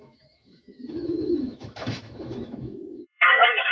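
Racing pigeons cooing, a low rolling coo from about a second in. Near the end a louder person's voice cuts in suddenly.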